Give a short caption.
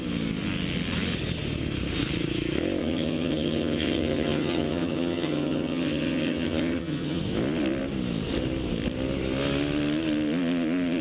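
Motocross bike engine revving hard on a dirt track, its pitch rising and falling over and over as the rider opens and shuts the throttle and shifts through the gears, heard from the rider's helmet.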